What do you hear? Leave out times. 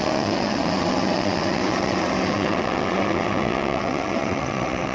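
JCB backhoe loader's diesel engine working under load as its front bucket pushes gravel and soil.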